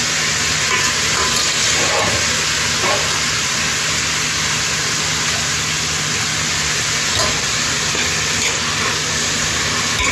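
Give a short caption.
Food sizzling steadily as it fries in a pan, with a cooking utensil scraping and knocking against the pan now and then as it is stirred.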